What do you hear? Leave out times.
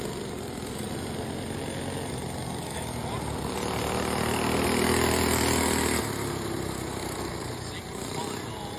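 Small racing-kart engines running laps on a dirt oval. One kart passes close by.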